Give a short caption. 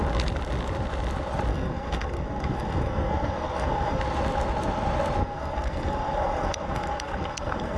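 Wind buffeting the microphone and tyre noise from a road bicycle riding at speed, with a steady hum and a few sharp knocks.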